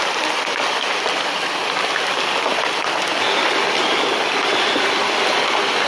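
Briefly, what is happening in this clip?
Forest ambience.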